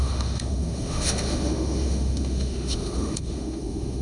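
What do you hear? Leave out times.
Low, steady wind rumble on the microphone, with a few sharp clicks from handling a baitcasting rod and reel.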